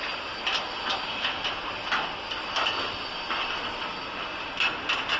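Metal conveyor chain clinking and rattling as it is fed by hand over the tensioning sprockets, in irregular clicks with a cluster of louder ones near the end.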